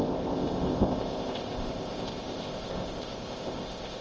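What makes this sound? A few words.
thunderstorm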